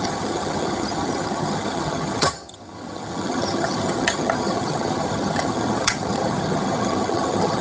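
Homemade airgun firing three shots, each a sharp crack, about two seconds apart, the first the loudest. Steady wind noise on the microphone runs underneath.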